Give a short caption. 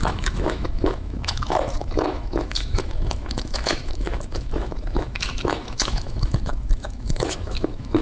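Close-up eating sounds of pickled chicken feet being bitten and chewed: a steady run of irregular, sharp crunches of skin and cartilage.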